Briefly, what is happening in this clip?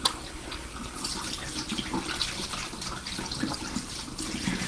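Bathroom tap running into a sink as hands are washed under it, with small knocks and clicks of things handled at the basin.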